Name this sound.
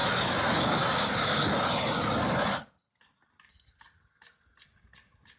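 roofing torch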